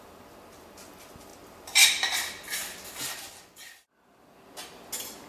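A utensil clinking and scraping against a stainless steel mixing bowl while crunchy topping is scooped out, in a loud cluster of clatter about one and a half seconds in. After a brief break in the sound, a few fainter knocks.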